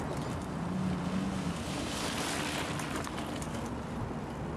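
Wind noise on the microphone, with a mountain bike riding past on a dirt trail; its tyres rush over the loose dirt loudest about one and a half to two and a half seconds in, with a few small clicks and rattles.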